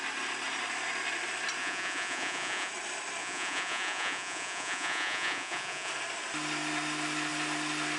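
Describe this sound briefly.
Countertop jug blender running steadily, its motor churning chickpeas and avocado into a thick houmous.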